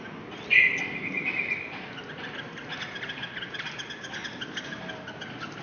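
Yellow-vented bulbul (trucukan) calling: a loud trill just under a second in, then a rapid run of chattering notes lasting about four seconds.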